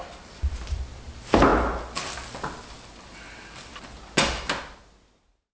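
Thin galvalume steel sheet being flattened on a wooden workbench: the sheet flexes and wobbles and knocks against the bench and a wooden batten, a handful of clattering knocks with a ringing tail, the loudest about one and a half seconds in and again near the end. The curl it was sold with is being pressed out of it. The sound fades out about a second before the end.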